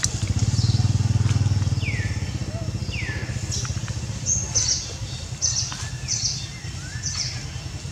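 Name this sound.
engine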